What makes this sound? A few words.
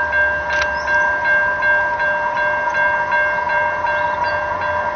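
crossing bell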